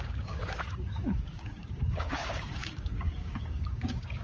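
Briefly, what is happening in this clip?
Water splashing and sloshing in a bucket as freshly caught fish are handled and flap about.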